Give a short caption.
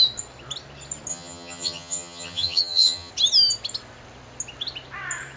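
Small finches calling: repeated short, sharp chirps and twittering phrases scattered throughout, with a thin, high, pulsing trill that starts and stops.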